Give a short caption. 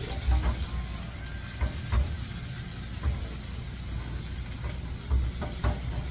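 Pork chops sizzling steadily in butter in a skillet, with repeated clicks and knocks of metal tongs and a spoon against the pan as the chops are basted and handled.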